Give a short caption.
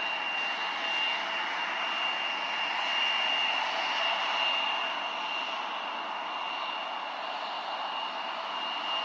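Embraer E170's GE CF34 turbofan engines running at taxi power: a steady broad rush with a high, constant whine as the jet rolls slowly along the taxiway.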